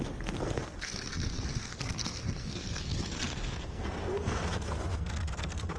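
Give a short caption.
Strong storm wind buffeting the microphone, a heavy low rumble that rises and falls in gusts.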